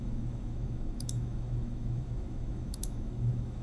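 Two computer mouse clicks, each a quick double tick, the first about a second in and the second about three seconds in. A faint steady low hum runs underneath.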